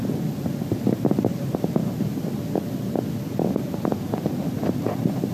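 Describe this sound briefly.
Irregular soft clicks and knocks, a dozen or more scattered through.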